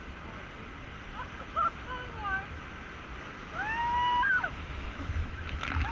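Whitewater rapids rush steadily around an inflatable raft while rafters shout over the noise. The loudest, longest yell comes about four seconds in, and a sharp splash comes near the end.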